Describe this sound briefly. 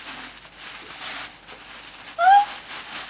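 Tissue paper rustling and crinkling as a wrapped gift is unwrapped by hand.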